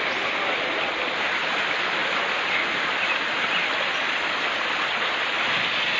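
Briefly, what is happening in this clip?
Small rocky forest stream running and splashing over rocks in a steady rush of water.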